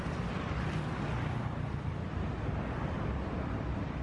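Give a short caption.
Steady street traffic noise, with the engine hum of passing vehicles swelling and fading several times.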